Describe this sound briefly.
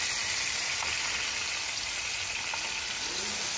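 Ribeye steak sizzling steadily in hot oil in a frying pan.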